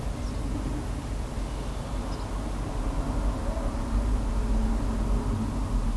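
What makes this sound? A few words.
room tone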